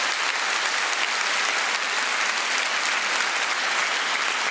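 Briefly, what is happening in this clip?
A large audience applauding steadily.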